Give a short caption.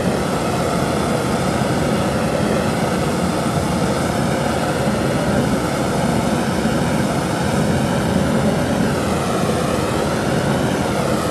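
Gas torch flame burning with a steady rushing hiss as it plays over a wire-wrapped wooden ramrod, wavering slightly as the flame is moved.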